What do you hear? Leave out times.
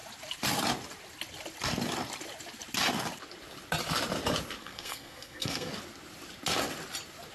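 A long-handled steel shovel digging into a heap of sand and gravel, each stroke a sharp gritty scrape with a rattle of small stones.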